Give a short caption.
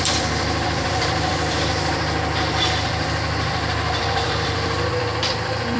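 Cat M322 wheeled material handler's diesel engine running steadily, with four loud clattering crashes of scrap metal dropped from its lifting magnet while loading a gondola rail car.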